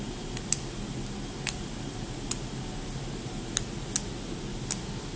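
Small neodymium magnetic balls clicking against each other as sections of a magnetic-ball sculpture are pulled off and snapped back on: about seven short, sharp clicks at irregular intervals, with near silence between.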